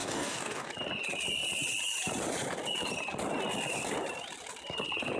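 Whistling fireworks: about five high, shrill whistles, each up to about a second long and nearly level in pitch, over continuous crackling from other fireworks.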